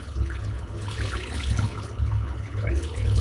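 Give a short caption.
Bathroom tap running into a sink.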